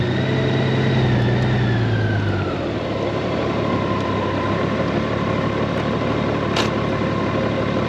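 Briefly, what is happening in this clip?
Honda Gold Wing motorcycle under way, engine running with wind and road noise.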